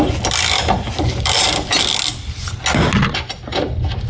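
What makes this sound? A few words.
power ratchet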